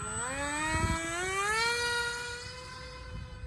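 Small foam RC model jet's electric motor and pusher propeller throttling up for its takeoff run: a whine that rises in pitch for about two seconds, then holds steady and grows a little fainter as the plane moves away.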